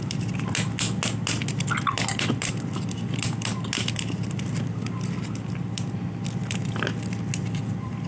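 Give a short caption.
A lollipop wrapper being crinkled and torn off by hand. Scattered sharp crackles come first.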